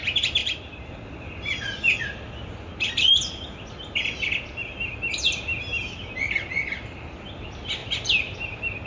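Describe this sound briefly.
Nightingale singing.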